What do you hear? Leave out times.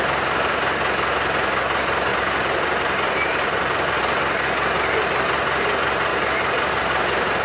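Mahindra 8560 diesel tractor engine working hard under full load as the tractor pulls against a chained load cell, with its tires spinning on the sandy concrete floor.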